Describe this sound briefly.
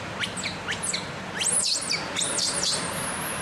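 Small birds chirping in scattered bursts of quick, high chirps, over a steady background hiss.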